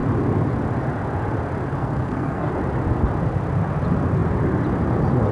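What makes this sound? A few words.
jet engine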